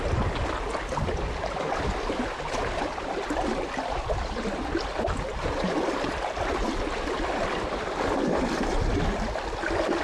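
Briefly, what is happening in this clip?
Sea water sloshing and splashing against the rocks of the shore: an irregular wash that swells and ebbs.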